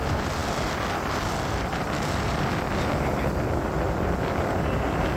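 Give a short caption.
Steady wind rush on the microphone mixed with engine and road noise from a vehicle moving along a street.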